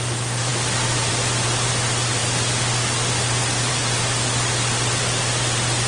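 Steady hiss of the wildlife camera's outdoor microphone, with a constant low hum underneath and no distinct events.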